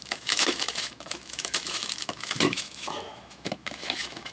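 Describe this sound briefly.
Plastic shrink-wrap being torn off and crinkled, and cardboard trading-card boxes being opened, with sealed foil card packs handled and stacked: irregular crackles, rustles and sharp snaps.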